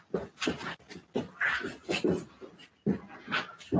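A dog whimpering and yipping in short, irregular bursts.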